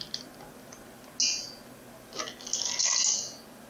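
Chocolate chips being poured from a plastic bag and measuring cup into a stainless steel mixing bowl. A short crisp rattle comes about one and a half seconds in, then a longer clattering patter of chips around three seconds in.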